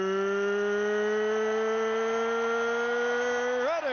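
A ring announcer's amplified voice drawing out the last syllable of "Are you ready?" into one long held note. Its pitch creeps slowly upward, then swoops up and slides down at the very end.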